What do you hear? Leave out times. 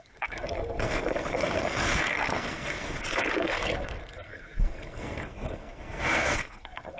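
Muffled, fairly quiet sound from a camera underwater, with a few knocks and a brief bubbling gurgle.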